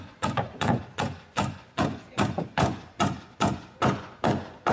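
Steady hammering on the planked wooden hull of a boat under construction: sharp, evenly spaced blows, about two and a half a second, each ringing briefly.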